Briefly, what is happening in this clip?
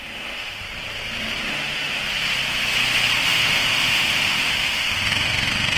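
Quad bike engine running as it ploughs through a flooded mud hole, with water splashing and sloshing around its wheels.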